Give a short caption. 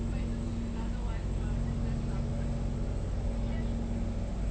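A steady low mechanical drone made of several even low tones, holding unchanged throughout.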